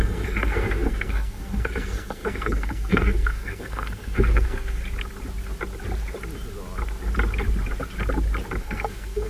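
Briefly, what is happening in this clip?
Sea water slapping and sloshing against a paddle ski's hull, with wind rumbling on the camera microphone and irregular knocks and clicks throughout.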